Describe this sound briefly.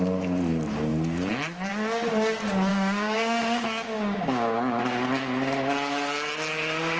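Rally car's engine at full effort on a gravel stage. The revs fall as it slows.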